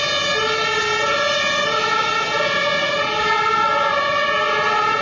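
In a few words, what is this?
siren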